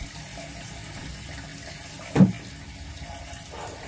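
Steady rush of water running from a kitchen tap, with one loud knock a little past halfway.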